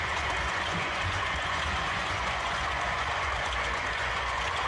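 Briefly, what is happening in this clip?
Dapol Class 59 model diesel locomotive running under load with a rake of heavy metal hopper wagons. A steady whir of the motor and the wheels rolling on the track, with faint clicks, fading slowly as the train passes by.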